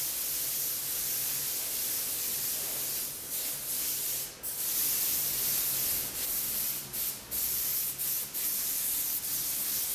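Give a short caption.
Compressed-air paint spray gun hissing as it sprays black paint onto a lorry chassis and axle, with many short breaks where the spray stops and starts again.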